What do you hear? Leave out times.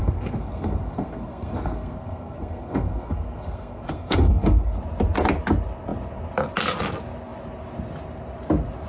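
Irregular hammer taps and knocks, metal on metal, on the old rear driveshaft's U-joint and yoke of a Jeep TJ to knock the shaft loose.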